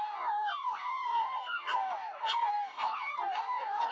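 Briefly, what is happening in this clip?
A litter of puppies howling together: many high, wavering howls rising and falling over one another in a continuous chorus.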